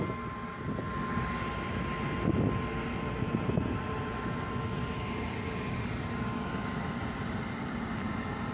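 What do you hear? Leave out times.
Wind buffeting the microphone on a ship's open deck, over a steady rumble and a constant high whine from the ship's machinery.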